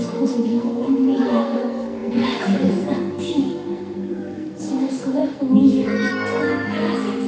Bolulla - Province d'Alicante - Espagne
Cinéma en plein air
Ambiance 2
ZOOM F3 + AKG 451B
Comunitat Valenciana, España